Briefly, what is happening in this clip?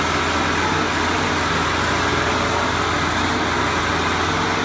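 Diesel engines of two Massey Ferguson tractors running steadily at full load, pulling against each other while chained back to back in a tractor tug-of-war.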